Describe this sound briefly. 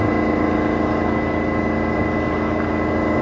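An engine running steadily at an even pitch, a constant mechanical hum.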